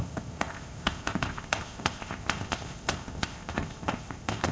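Chalk writing on a blackboard: a string of quick, light taps and short scrapes as words are written, with a few sharper taps near the end.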